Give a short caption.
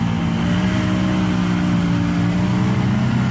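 Can-Am Maverick Turbo side-by-side engine running at low revs.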